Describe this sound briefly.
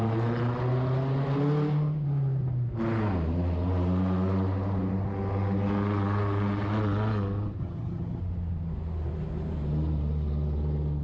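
Off-road vehicle's engine driving in low gear.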